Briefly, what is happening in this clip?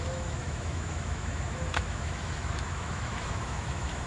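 Outdoor garden ambience: a steady high-pitched insect trill over a low rumble.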